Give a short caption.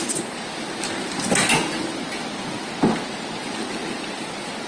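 Pet ferrets scrabbling and rummaging on hard plastic: quick, irregular clicks and clatters of claws and bodies on a plastic storage box and a plastic pet carrier.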